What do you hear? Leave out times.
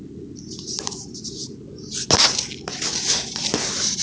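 A phone being handled and moved around inside a car: rustling and scraping, with a few sharp knocks.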